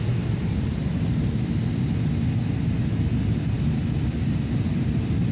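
Steady low rumble of jet engines and rushing air, heard inside an airliner cabin in flight.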